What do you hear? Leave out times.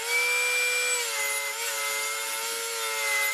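A few quick clicks and knocks of handling.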